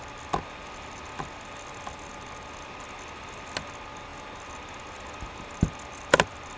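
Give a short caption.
Scattered sharp knocks and clicks.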